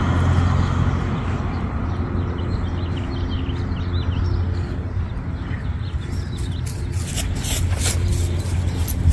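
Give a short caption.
Street ambience.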